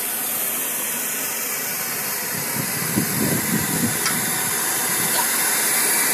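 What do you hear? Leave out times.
Water running from a garden hose into a muddy dug channel: a steady hiss.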